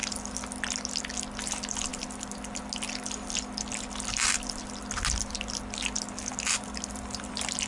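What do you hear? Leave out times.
Close-miked eating sounds: jjajang noodles slurped and chewed, with many short wet mouth noises and a few sharp clicks.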